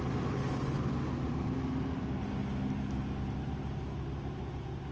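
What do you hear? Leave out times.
City bus's diesel engine running as the bus comes up the road, passes close by and pulls away.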